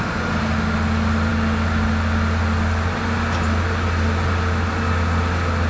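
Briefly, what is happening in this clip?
Caterpillar 320 hydraulic excavator's diesel engine running under working load while it digs and loads a dump truck, a steady low drone that eases off and picks up again a few times.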